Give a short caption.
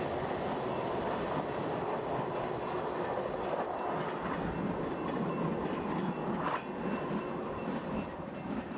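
VIA Rail passenger train running at about 66 mph, its wheels rumbling and clacking on the rails.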